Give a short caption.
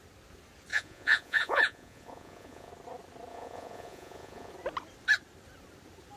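Pomeranian barking in short, sharp yaps.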